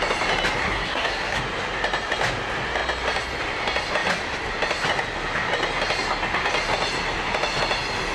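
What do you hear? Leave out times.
Long container freight train hauled by a JR Freight EF210 electric locomotive passing close by: a steady rolling rumble of steel wheels on rail, with repeated clickety-clack as wheelsets cross rail joints.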